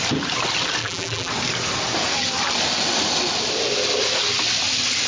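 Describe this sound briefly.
Tap water running steadily and splashing in a sink as pork intestines are washed under it, with a few sharp knocks.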